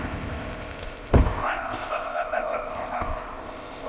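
A single heavy thud about a second in, a loaded barbell dropped onto the lifting platform after a clean-and-jerk attempt, followed by raised voices.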